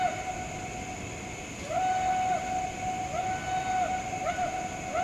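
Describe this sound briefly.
Reading-style 'hooter' steam locomotive whistle blown in six blasts of mixed length, short toots and longer ones. Each blast slides up into one steady tone and sags at release.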